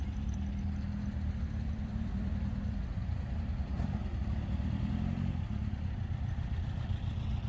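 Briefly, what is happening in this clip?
Air-cooled flat-four engines of vintage VW Beetles running at low speed as the cars roll past one after another, a steady low rumble.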